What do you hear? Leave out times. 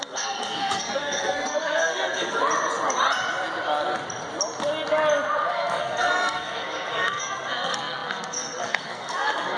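A basketball bouncing on a hardwood gym floor during play, with voices calling out across the hall, all echoing in the large gym.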